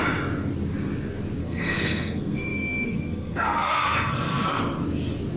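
A man straining, with short breathy grunts and hisses through clenched teeth: four bursts, the loudest a little past halfway. A short high tone sounds once about halfway through.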